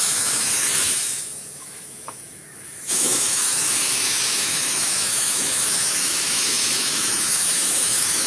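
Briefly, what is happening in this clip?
Compressed-air paint spray gun spraying a clear varnish coat onto a motorcycle fuel tank: a steady hiss in four spells.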